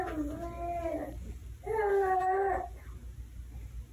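An infant making two drawn-out whiny vocal calls, the first sliding down in pitch, the second held level.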